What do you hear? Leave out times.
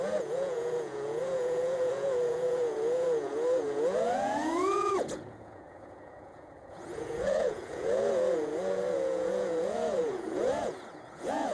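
Holybro Kopis II racing quadcopter's motors and propellers buzzing, the pitch wavering up and down with the throttle.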